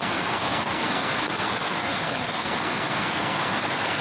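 Steady hiss of rain, with a few short clicks as scissors cut open a plastic courier package.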